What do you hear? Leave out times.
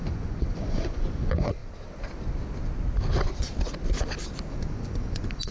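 An action camera being taken down and carried to a new spot, heard as handling noise. There is an irregular string of knocks, clicks and scrapes over low rumbling bumps against the microphone.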